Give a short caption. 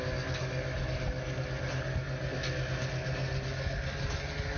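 Boat engine running at a steady idle, a constant low hum.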